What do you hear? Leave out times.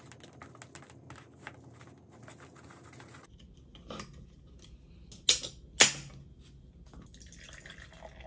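Chopsticks clicking against a paper cup while stirring instant noodles.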